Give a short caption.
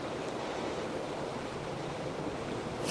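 Steady rushing of a flowing stream.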